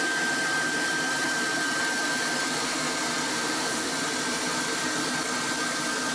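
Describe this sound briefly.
Homemade vacuum cleaner driven by a 12 V DC exhaust fan in a plastic jar, running steadily and sucking air through its hose with a rushing sound and a steady high whine from the fan.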